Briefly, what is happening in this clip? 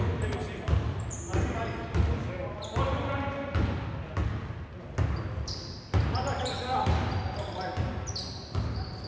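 A basketball being bounced on a hardwood court in a large, echoing, mostly empty sports hall.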